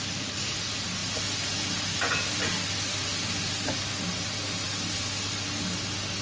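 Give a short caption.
Small diced pieces of veal sizzling steadily as they sear in a hot frying pan, stirred now and then with a silicone spatula.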